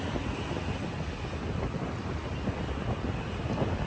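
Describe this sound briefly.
Wind buffeting the microphone while travelling along a road, over the steady noise of traffic and motor scooters.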